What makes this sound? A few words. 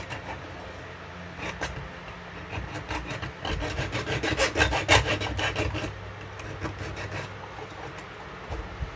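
metal file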